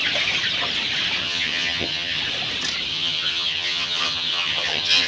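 A large flock of young Golden Misri chickens calling together in a steady, dense, high-pitched chorus of chick peeps. A few calls stand out louder, one just after the start and one about five seconds in.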